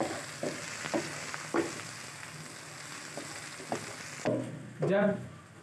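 Chopped onions and whole spices sizzling in oil in a kadai while a wooden spatula stirs them, knocking and scraping against the pan several times. The sizzle cuts off suddenly about four and a half seconds in.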